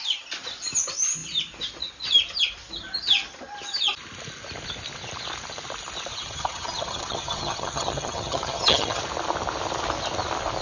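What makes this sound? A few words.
frying oil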